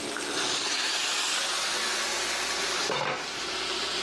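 Flour-dredged chicken thighs sizzling in hot oil in a pan. The steady sizzle swells as the glass lid comes off, and there is one short knock about three seconds in.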